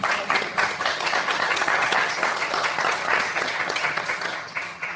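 Audience applauding: a dense patter of clapping that fades out near the end.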